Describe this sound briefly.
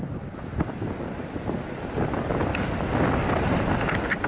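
Wind buffeting a handheld camera's microphone in loud, gusty rumbles.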